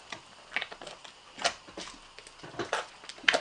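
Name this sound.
slime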